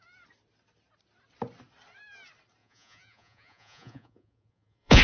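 A kitten gives several faint, high, short mews that rise and fall in pitch. There is a single knock about one and a half seconds in, and a loud, sudden burst of noise near the end.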